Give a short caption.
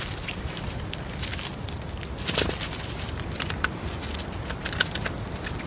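Small birds pecking seed from a stone dish: faint, irregular taps and clicks of beaks on seed and stone.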